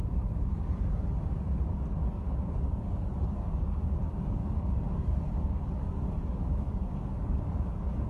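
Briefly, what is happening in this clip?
Steady low rumble of a vehicle driving along a road: engine and tyre noise heard from inside it.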